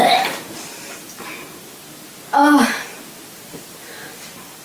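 A boy with a mouthful of dry cocoa powder gives one sharp, breathy cough, then a short vocal sound with falling pitch about two and a half seconds in.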